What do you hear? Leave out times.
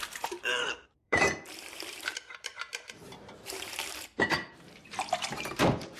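A quick succession of wet, sloshing sounds and dull thunks, each cut off abruptly: chamber pots being emptied and scrubbed out with water, and pots knocking down on wood.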